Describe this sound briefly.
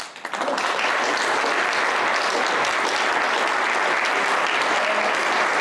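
The last harp notes fade out.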